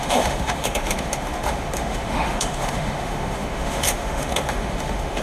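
Glass cut-out wire being worked by hand through roof-glass urethane, giving irregular sharp ticks and scrapes as it catches on the metal of the roof frame.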